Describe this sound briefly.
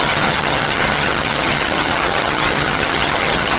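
Steady rain falling, an even, unbroken hiss with no let-up.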